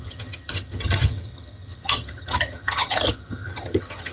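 A dog chewing a crunchy piece of dried beef lung, with a few separate sharp crunches, the loudest about two and three seconds in.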